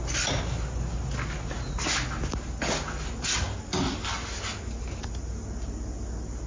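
Footsteps and light knocks in a small room, one or two a second, with a sharper click about two seconds in; they stop about four seconds in, leaving a low steady hum.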